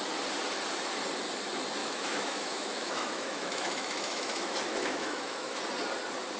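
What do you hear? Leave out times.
Factory-floor machinery and industrial robots on a car-door assembly line.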